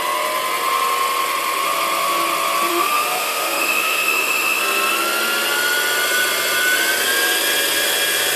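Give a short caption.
Sieg mini lathe's variable-speed motor and spindle running with a whine that climbs in pitch in steps as the speed knob is turned up to about 2400 rpm.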